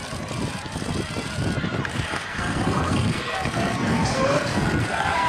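Spectators shouting and cheering during a sprint race, many voices at once, growing louder toward the end.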